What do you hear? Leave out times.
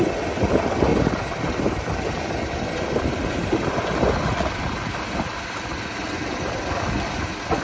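An engine running steadily, its low note stepping up and down now and then, as machinery pulls a portable building onto a trailer.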